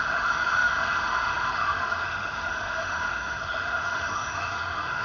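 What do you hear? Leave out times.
Fight crowd shouting and cheering, played back through a small screen speaker so it sounds thin and mid-heavy.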